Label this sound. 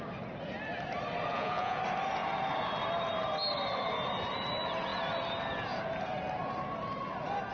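crowd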